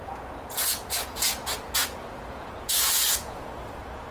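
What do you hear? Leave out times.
Intermittent rustling and handling noises: short scraping or rustling bursts and a few clicks.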